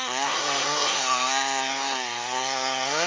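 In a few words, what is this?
chainsaw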